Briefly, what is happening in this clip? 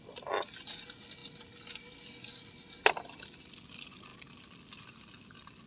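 Cut sausages cooking in a nonstick frying pan on a portable gas camping stove, with metal tongs clicking and scraping against the pan as the pieces are turned.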